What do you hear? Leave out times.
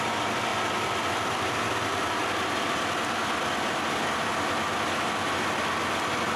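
Case IH Quadtrac tractor's diesel engine running steadily, close by, with a constant whine through it.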